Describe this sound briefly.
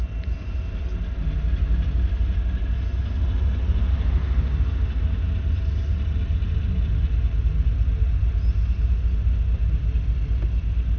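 Freight train of boxcars rolling past at close range.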